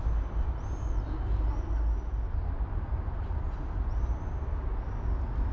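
Steady low rumble of a tram standing at a station platform amid city noise, with four short high chirps over it.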